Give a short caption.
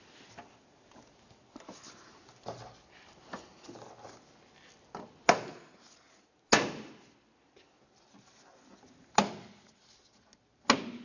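Plastic windshield wiper cowl grille being pressed down by hand to lock its push tabs into their holes.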